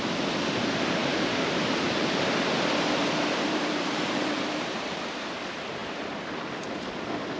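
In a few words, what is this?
ocean surf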